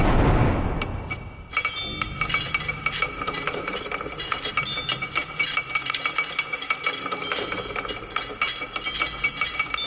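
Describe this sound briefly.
Light metallic tinkling and clinking, many small clinks over a faint steady ringing, like small chimes or chain links.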